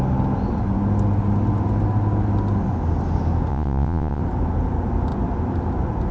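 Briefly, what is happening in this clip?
Car driving along a city street, heard from inside the cabin: a steady low engine hum and road rumble.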